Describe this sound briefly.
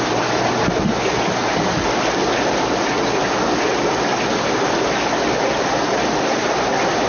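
Steady rushing and bubbling of aquarium filters and air-driven sponge filters in a room full of fish tanks, with a faint steady low hum underneath.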